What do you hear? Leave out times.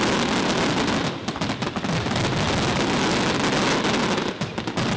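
Aerial firework shells bursting.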